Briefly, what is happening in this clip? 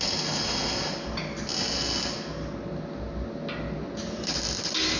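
Electric arc welding on a steel square-tube frame.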